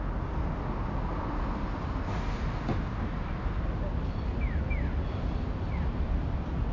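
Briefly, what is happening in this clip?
Busy city street ambience at a pedestrian crossing.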